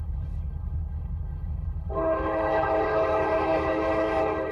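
Air horn of the lead Norfolk Southern diesel locomotive sounding one long blast, starting about two seconds in and held for nearly three seconds. It plays over a steady low rumble from the approaching light engine move of an EMD GP60 and an SD60E.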